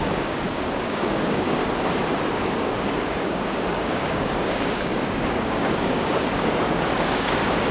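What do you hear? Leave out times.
Steady rush of choppy surf and breaking waves, with wind blowing on the microphone.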